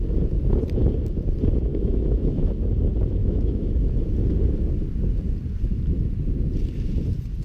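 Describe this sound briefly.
Wind buffeting the camera's microphone: a steady low rumble.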